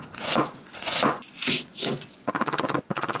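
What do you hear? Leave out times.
Chef's knife chopping vegetables on a wooden cutting board.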